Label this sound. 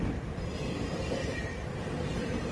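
steam train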